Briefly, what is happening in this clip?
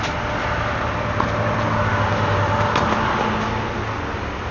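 Tennis rally.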